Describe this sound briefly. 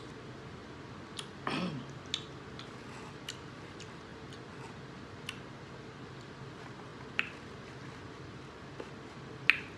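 Eating sounds.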